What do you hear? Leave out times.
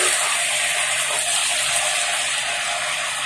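Raw mango chutney bubbling and sizzling in a nonstick frying pan as it cooks down. A wooden spatula stirs through it.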